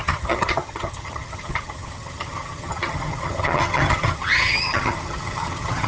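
Battered Oreos deep-frying in a pot of hot oil: a steady bubbling with scattered crackles and pops, a few louder pops about three and a half seconds in.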